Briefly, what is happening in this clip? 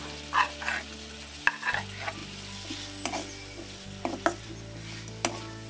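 Sliced onion, potato, carrot and green beans sizzling as they are stir-fried in a steel wok, with a slotted spatula scraping and knocking against the pan in frequent sharp strokes.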